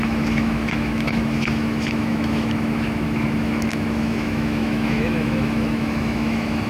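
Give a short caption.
A steady low hum holding two pitches.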